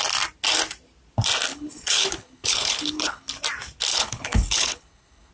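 Handling noise: a series of about seven short, crunchy rustles, uneven in spacing.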